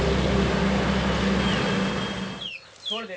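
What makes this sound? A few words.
truck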